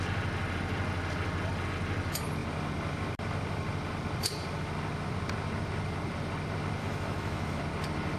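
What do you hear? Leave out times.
Heavy machinery running with a steady low drone, with a few sharp metallic clinks.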